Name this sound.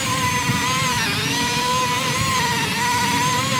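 chainsaw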